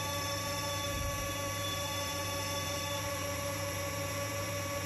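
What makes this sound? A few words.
hydraulic press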